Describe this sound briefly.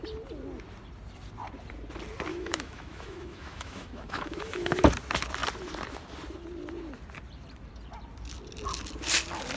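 Feral rock pigeons cooing over and over, their low calls rising and falling. Sharp clicks and knocks come in between.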